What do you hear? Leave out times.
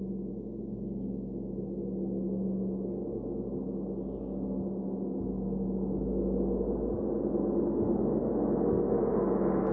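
40-inch therapy gong played with a soft felt mallet.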